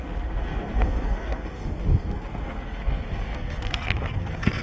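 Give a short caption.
Wind rumbling and buffeting on a moving GoPro's microphone, over a steady hiss of traffic from the road alongside.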